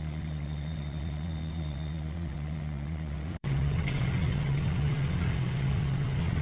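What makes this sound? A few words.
engine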